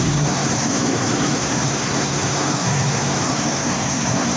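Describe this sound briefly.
Model trains running on a model railway layout, a TGV Sud-Est trainset and an NS Class 1200 locomotive among them: small electric motors hum and wheels roll over the track with a steady hiss. The hum shifts up and down in pitch, over a constant high whine.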